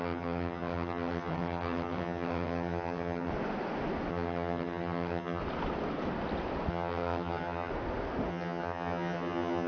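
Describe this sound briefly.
Rushing river water around a kayak running a shallow rocky riffle, with splashes from the paddle strokes and wind buffeting the microphone.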